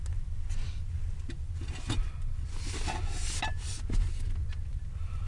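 A frying pan being handled and set on a stove: scattered knocks and scrapes, with a couple of short ringing metal clinks about halfway through, over a steady low rumble.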